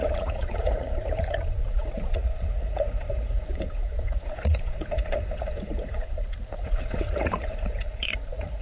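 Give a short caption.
Underwater sound through a submerged camera in the sea: a steady low rumble of moving water with a constant hum, and scattered sharp clicks and knocks.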